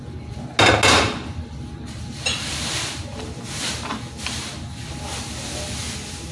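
Metal utensils clattering and scraping against a ceramic plate as food is spooned onto it: a loud double clatter about half a second in, then a few lighter clinks.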